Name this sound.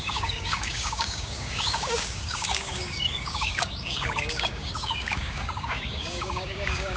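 animal calls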